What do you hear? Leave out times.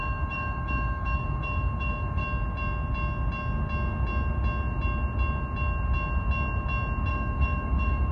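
Railroad crossing warning bell ringing with rapid, even strokes as the crossing signals activate.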